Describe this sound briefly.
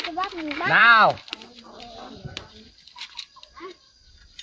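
People talking in the background.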